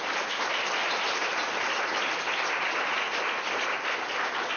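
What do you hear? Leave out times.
Audience applauding: many hands clapping, starting suddenly, holding steady.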